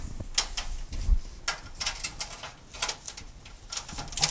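Handling noise from an insulation jacket being wrapped around a stainless steel electric brewing kettle: scattered rustles and light clicks of the fabric against the metal, with a couple of soft thumps.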